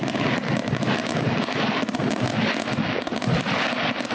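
Aerial fireworks display: a dense, continuous crackling and popping of many bursts at once.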